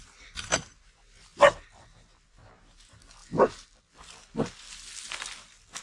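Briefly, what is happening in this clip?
A dog barking in short loud bursts, mixed with the chopping and scraping of a short-handled hoe working loose, stony soil.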